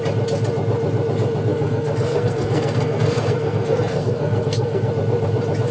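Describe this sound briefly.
Steady hum of a Kumamoto City Tram 8800-series car standing still, heard inside the car: a constant low drone with a steady mid-pitched tone and a few faint clicks.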